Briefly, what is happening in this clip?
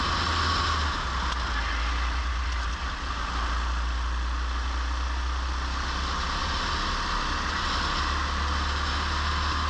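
Racing go-kart's engine running continuously at speed, heard onboard, its note wavering slightly as the kart goes through the corners.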